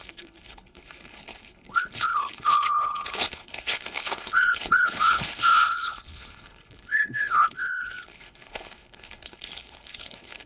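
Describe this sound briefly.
Foil wrapper of a baseball card pack crinkling and tearing as it is opened and the cards are pulled out.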